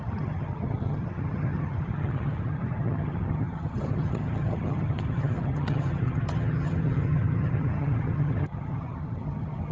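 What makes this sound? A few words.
vehicle engine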